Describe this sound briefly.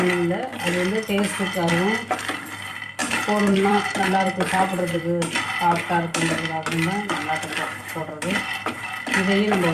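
Wooden spatula stirring and scraping raw peanuts around a non-stick frying pan, with the nuts clicking and rattling against the pan as they dry-roast. A person's voice is heard in stretches underneath.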